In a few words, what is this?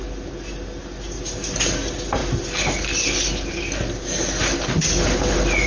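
handling noise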